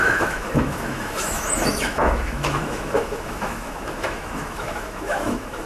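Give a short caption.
Press-room bustle: scattered knocks and clicks of phones and recorders being set down on a table, with shuffling and faint brief voices.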